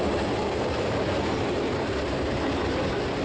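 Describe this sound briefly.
Two GE Dash 9-40C diesel-electric locomotives, each with a 16-cylinder GE FDL engine, run steadily as they approach and pass close by at the head of a freight train.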